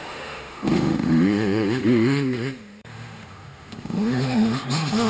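Dirt bike engines revving up and down in quick, wavering surges as the bikes ride, broken by sudden cut-offs where the clips change.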